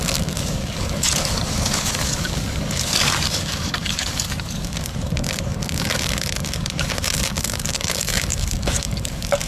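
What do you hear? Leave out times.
A small campfire crackling and snapping as dry tinder and twigs catch, with the crinkle and crack of dry sticks and plant matter being handled and laid onto the flames.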